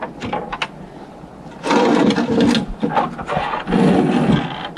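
Miter saw being adjusted to its 31.6-degree mark: a few light clicks, then two short bursts of metallic rattling and scraping as the saw is swung and set, and a fainter rattle near the end.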